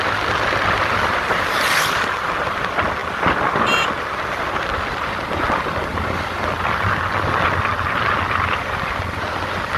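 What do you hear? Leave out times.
Wind rushing over the microphone of a moving motorcycle, with the engine's low steady hum underneath.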